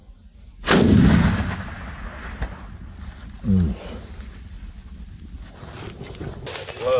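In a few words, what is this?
rifle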